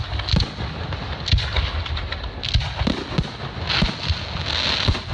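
Aerial fireworks shells bursting in quick succession, about nine sharp booms at uneven spacing, with a swell of hissing crackle about four and a half seconds in.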